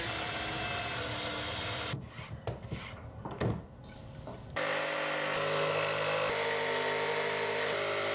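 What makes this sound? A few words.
power saw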